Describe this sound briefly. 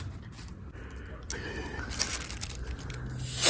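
Aerosol hair-colour spray can hissing as it is sprayed onto hair.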